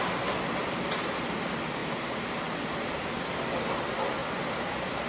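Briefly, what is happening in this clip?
Rental go-karts running on an indoor concrete track.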